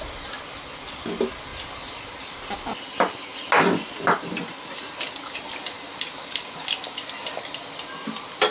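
Scattered light clinks and taps of bowls and utensils as people eat, the sharpest about three and a half seconds in, over a steady high chirring of insects.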